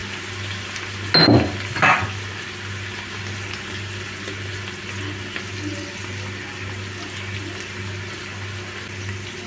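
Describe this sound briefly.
Minced beef sizzling as it fries in a stainless-steel pan, stirred and scraped with a wooden spoon; the sizzle starts suddenly as the meat goes into the hot pan.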